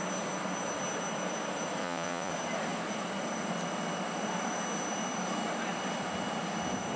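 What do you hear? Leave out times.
Polregio electric multiple unit rolling slowly past along the platform: a steady rush of running noise with a constant high whine on top.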